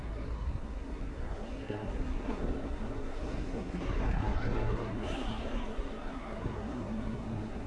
Marienkirche, Berlin, Germany - nave
slow walk with few stops through the church